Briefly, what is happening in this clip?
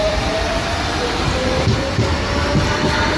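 Electric suburban commuter train pulling out of the station: a steady motor whine that slowly rises in pitch over a low rumble.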